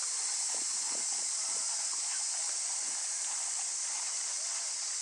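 Hoofbeats of a Thoroughbred horse trotting and cantering on the sand of a riding arena: soft, muffled thuds, over a steady high hiss.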